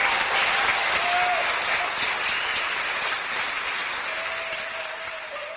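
Theatre audience applauding at the end of a performance, the clapping dense and steady, then fading out near the end.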